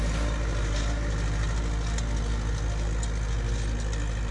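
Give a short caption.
Zetor 6911 tractor's four-cylinder diesel engine running steadily under load as it pulls a disc harrow through ploughed soil, with a constant deep rumble.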